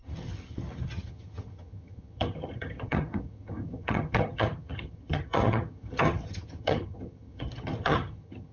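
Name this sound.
air conditioner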